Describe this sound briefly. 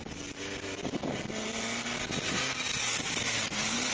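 Off-road rally vehicles' engines revving hard, the pitch climbing and dropping again and again as they shift through gears.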